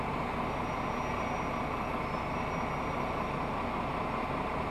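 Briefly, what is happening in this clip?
Steady engine noise of an idling semi truck, heard from inside its cab.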